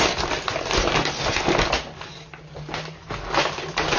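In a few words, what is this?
packaging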